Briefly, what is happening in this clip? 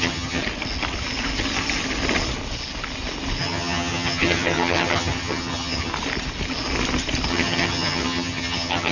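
Mountain bike riding a dirt singletrack, heard through a GoPro on the rider: steady rumble of tyres on the trail and wind on the microphone, with the bike knocking and rattling over bumps several times.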